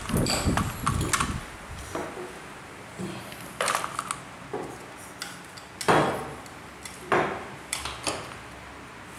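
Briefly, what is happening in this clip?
Irregular clinks, knocks and rustling of brush cutter parts being handled during assembly: the aluminium drive-shaft tube and the engine unit are picked up, turned and fitted together. The engine is not running.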